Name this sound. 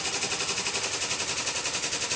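hydraulic press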